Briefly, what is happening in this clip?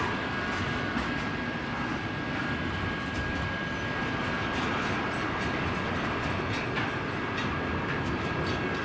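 Double-stack intermodal freight cars rolling past close by.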